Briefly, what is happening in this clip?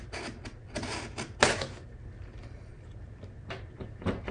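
A mystery jersey box being handled, tipped over and set flat on a table: irregular knocks, scrapes and rustles.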